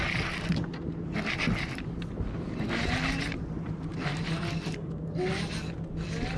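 Baitcasting reel being cranked to wind in a hooked bass, its gears turning, with short bursts of hiss about once a second. A steady low hum runs underneath.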